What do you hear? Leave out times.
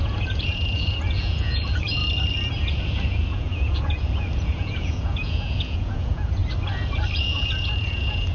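Geese honking again and again across open water, with other bird calls.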